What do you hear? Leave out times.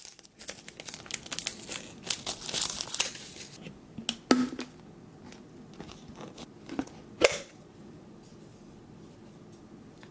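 Packaging being crinkled and torn open, with scattered sharp clicks and light knocks as small household items are handled.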